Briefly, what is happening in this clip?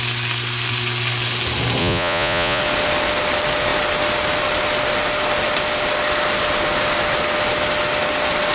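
Thick chuck roast steak sizzling steadily in hot fat in a frying pan, an even, unbroken hiss.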